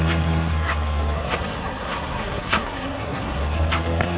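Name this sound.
engine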